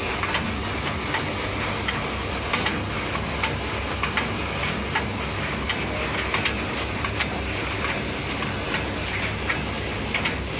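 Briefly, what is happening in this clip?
Tugboat anchor windlass running with its chain clattering: a steady low machinery drone with quick, irregular metallic clicks on top.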